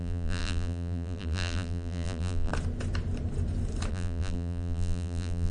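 A deck of tarot cards being shuffled by hand: quick, irregular clicks and slaps of the cards over a steady low hum.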